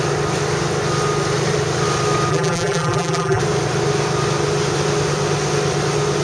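Research vessel's engine running steadily: an even drone under a constant hiss.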